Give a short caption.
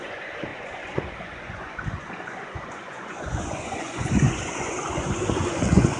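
Small rocky stream running and trickling beneath a rock bridge, a steady rush of water.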